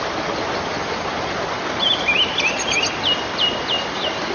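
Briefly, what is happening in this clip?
Outdoor nature ambience: a steady rush of flowing water.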